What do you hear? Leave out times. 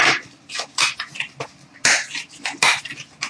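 Trading-card packs and cards being opened and handled: a run of short crinkles, clicks and taps.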